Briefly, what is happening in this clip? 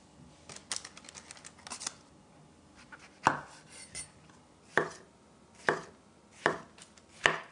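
Kitchen knife slicing shiitake mushrooms on a wooden cutting board.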